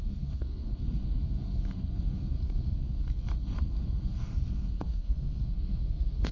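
Steady low rumble of a car driving, heard from inside the cabin, with two sharp clicks a second and a half apart near the end.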